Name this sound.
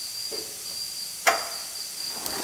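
rocker panel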